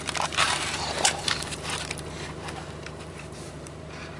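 Rustling and clicking of a handheld camera being moved about inside a pickup's cab, mostly in the first couple of seconds, over the low steady hum of the truck's engine idling.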